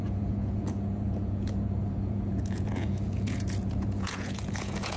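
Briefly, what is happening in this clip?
Hands handling a shrink-wrapped box on a tabletop: a few sharp taps and knocks.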